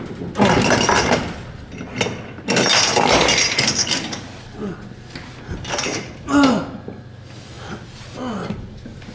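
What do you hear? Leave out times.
Irregular metal clinks, scrapes and knocks of a knife working at the base of a metal mesh cage.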